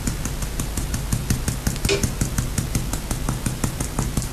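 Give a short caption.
Glass sugar shaker with a metal perforated lid shaken over a pancake.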